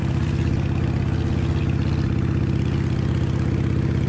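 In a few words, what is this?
motorcycle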